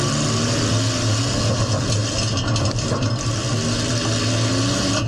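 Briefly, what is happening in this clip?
Midsize demolition derby car's engine running hard with a steady, loud drone, heard from inside the stripped-out cabin as the car drives.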